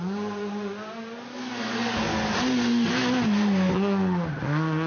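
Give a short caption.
Rally car engine revving hard through a hairpin, the pitch climbing and dropping again and again with each burst of throttle and lift, with tyres squealing as the car slides round.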